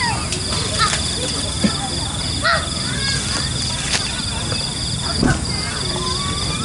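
Insects chirring steadily in the night, with a few light knocks and clatters as a metal folding frame is handled and loaded into the back of a car.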